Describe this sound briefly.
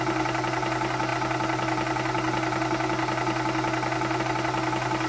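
Wolf 300 bar high-pressure air compressor running steadily with its cooling fan on, pumping an air rifle up toward 290 bar: a loud, even machine hum with a fast, fine rattle.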